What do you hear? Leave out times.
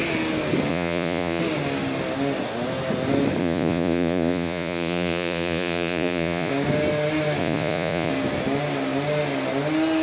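A small engine runs for the whole stretch, its speed and pitch rising and falling unevenly.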